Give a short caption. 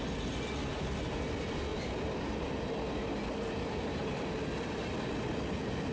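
Freight train's cars rolling past: steady noise of steel wheels running on the rails.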